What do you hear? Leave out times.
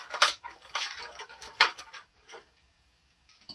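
Clear plastic packaging tray crinkling and clicking as an action figure is worked free of it and its rubber bands.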